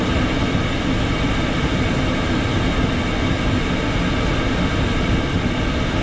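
Steady cockpit noise of an Embraer Phenom 300E taxiing with its two Pratt & Whitney PW535E turbofans at idle. It is an even rumble with a faint whine of several steady tones over it.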